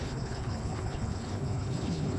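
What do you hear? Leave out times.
Outdoor ambience: a steady high insect drone.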